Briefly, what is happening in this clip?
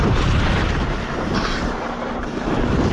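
Skis scraping and carving on packed snow during a fast downhill run, swelling and fading with each turn, under heavy wind noise on the microphone.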